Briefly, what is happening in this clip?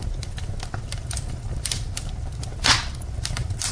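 Wood logs burning in a fireplace, crackling with scattered sharp pops over a faint low rumble.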